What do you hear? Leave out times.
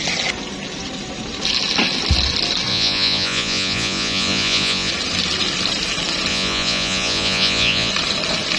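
Tomato and onion masala sizzling and bubbling in a clay pot, stirred with a wooden spatula that scrapes the pot now and then.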